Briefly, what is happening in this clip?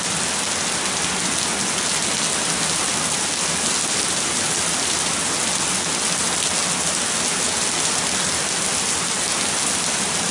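Gentle rain falling steadily, an even hiss with the ticks of single drops here and there.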